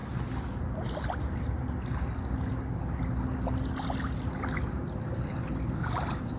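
Outdoor ambience: a steady low rumble with a few faint short high sounds, and a brief rustle against the clip-on microphone near the end.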